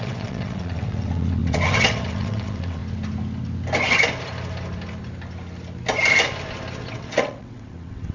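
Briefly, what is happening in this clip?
Honda HR214 lawn mower being pull-started cold on choke.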